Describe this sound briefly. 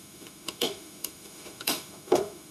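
Rubber loom bands and fingers clicking against the plastic pins of a bracelet loom as bands are placed and pressed down: about six sharp, irregular clicks.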